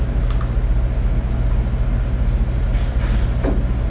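Steady low hum of indoor room noise with no speech, and a faint click about half a second in.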